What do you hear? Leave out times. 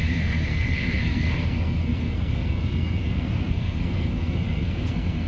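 Shinkansen bullet train running: a steady, loud low rumble.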